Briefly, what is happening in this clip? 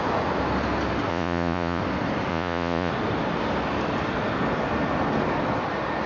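Boeing 747 jet airliner's four engines at takeoff power during the takeoff roll, a steady, even roar.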